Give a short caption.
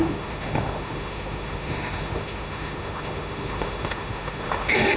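Liquid poured from a tall metal pot into a tin cup, a faint trickle.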